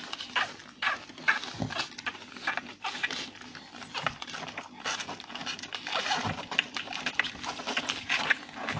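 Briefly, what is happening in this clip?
Litter of newborn pug puppies nursing: a busy run of small wet suckling clicks and smacks, mixed with little squeaks and grunts from the pups.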